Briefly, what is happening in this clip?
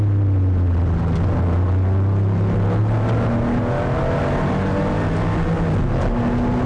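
Air-cooled flat-six engine of a 1980 Porsche 911 SC racing at high revs, heard loud from inside the cabin.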